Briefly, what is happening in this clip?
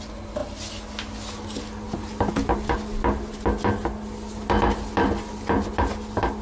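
Damp cloth wiped briskly over the plastic inside of a toilet lid by a gloved hand.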